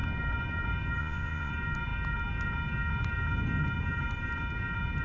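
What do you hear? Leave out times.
Storm wind rumbling on the microphone, with a steady high-pitched whine of several stacked tones underneath and scattered faint ticks.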